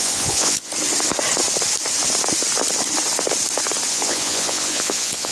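Hailstones falling and striking the ground and vegetation: many sharp, irregular ticks over a steady hiss. The sound drops out briefly once, about half a second in.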